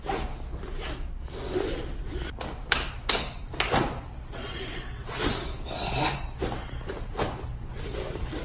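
Forceful kata breathing from the belly: long hissing exhales and sharp inhales through nose and mouth, with the heavy cotton uniform rustling and a few sharper snaps about two and a half to three and a half seconds in.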